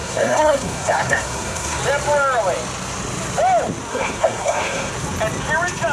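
Farm tractor engine running steadily under load as it pulls a weight-transfer sled at a slow walking pace, with a public-address announcer talking over it.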